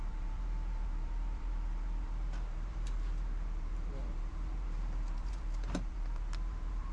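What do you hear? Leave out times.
Car idling in place, a steady low rumble heard from the cabin.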